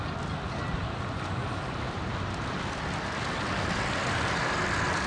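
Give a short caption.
Steady city traffic noise.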